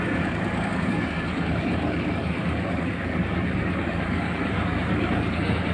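JCB 3DX backhoe loader's diesel engine running steadily while its backhoe arm digs and lifts soil.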